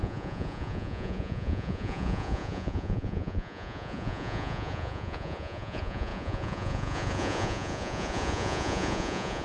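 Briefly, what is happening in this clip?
Rushing wind on an action camera's microphone as a go-kart drives at speed, with the kart's motor and tyres on the track underneath. A faint whine rises and falls a few times.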